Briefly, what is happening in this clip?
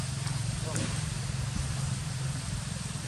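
A steady low hum.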